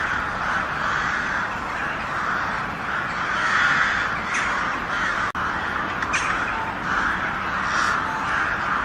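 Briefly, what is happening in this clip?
Crows cawing, short calls at irregular intervals, over a steady background hiss.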